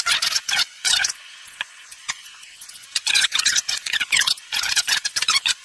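Quick small metallic clicks and scrapes of an old slide-action 12-gauge shotgun's steel parts being handled and worked on the magazine tube, in clusters with a quieter stretch after about a second and a half.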